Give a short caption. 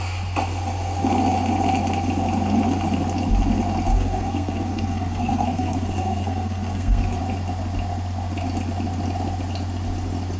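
A person drinking from a glass: faint liquid and swallowing sounds over a steady low electrical hum, with a few soft knocks.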